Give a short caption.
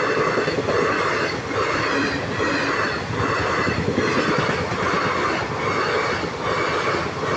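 Intercity Express train's locomotive horn sounding in several blasts.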